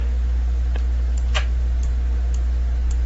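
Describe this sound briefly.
Computer mouse buttons clicking at irregular intervals, a few clicks louder than the rest, over a steady low electrical hum.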